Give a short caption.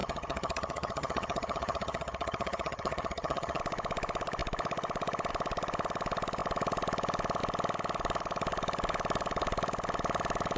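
Freshly rebuilt 70cc single-cylinder four-stroke motorcycle engine idling steadily just after its first-kick start, while its carburettor setting is adjusted by hand.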